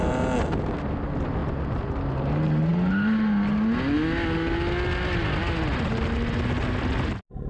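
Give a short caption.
Straight-piped BMW M3 F80's twin-turbo inline-six driving on the road, its revs climbing and falling repeatedly.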